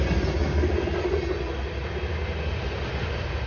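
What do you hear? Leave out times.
CSX covered hopper cars of a grain train rolling past, their wheels rumbling and clattering over the rails.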